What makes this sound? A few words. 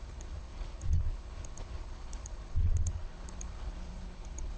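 handling noise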